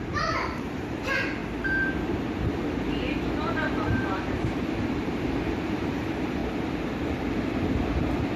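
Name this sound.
child voice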